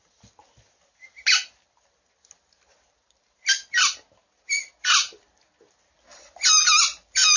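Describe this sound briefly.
Squeaky tennis-ball dog toy being squeezed, giving short high-pitched squeaks in irregular clusters, some in quick pairs, with pauses between them.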